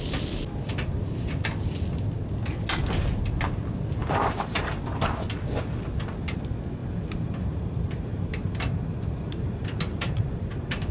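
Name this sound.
wood stove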